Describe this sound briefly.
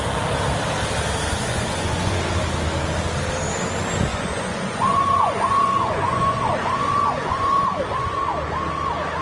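Fire engine pulling away, its engine rumble building as it goes.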